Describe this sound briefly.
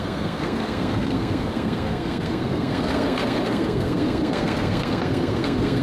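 Gale-force wind and breaking seas rushing along a sailing yacht's hull.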